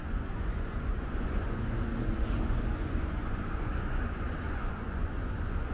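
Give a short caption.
Road traffic passing on a main road, a steady wash of car engines and tyres, with wind rumbling on the microphone.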